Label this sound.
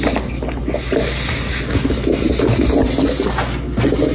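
phone handling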